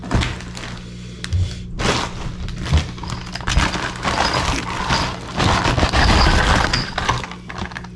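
Plastic packaging crinkling and rustling as gear is handled, with scattered sharp clicks and knocks; the rustling is densest in the middle of the stretch.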